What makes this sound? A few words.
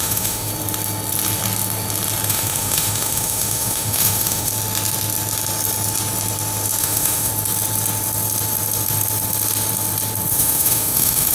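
welding arc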